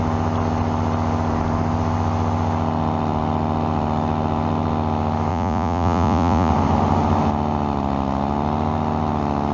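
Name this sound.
paramotor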